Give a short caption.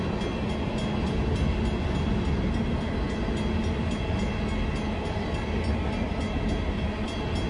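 Freight train of tank cars passing over a road crossing, a steady rumble with wheel noise, while the crossing's Western-Cullen-Hayes mechanical bell keeps ringing in evenly spaced strokes.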